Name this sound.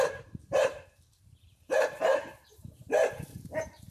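dog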